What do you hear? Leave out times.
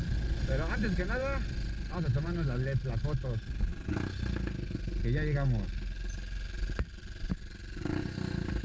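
Motorcycle engine running as the bike rides along at low speed, with a steady low rumble of engine and wind.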